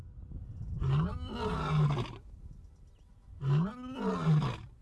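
Lion roaring: two long roars, one about a second in and another near the end, each rising and then falling in pitch.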